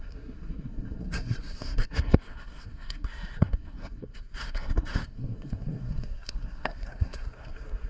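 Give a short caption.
Water sloshing and gurgling, with many scattered clicks and knocks.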